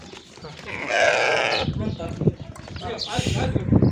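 Sardi sheep bleating: one loud bleat about a second in, lasting under a second, and a fainter call a little after three seconds.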